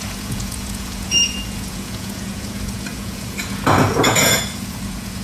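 Beaten eggs frying in hot oil in a wok, a steady sizzle. A little past three and a half seconds in comes a short knock and clatter, the loudest sound.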